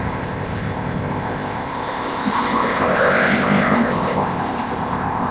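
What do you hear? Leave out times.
A van driving through surface floodwater on a lane, its tyres swishing and spraying through the water.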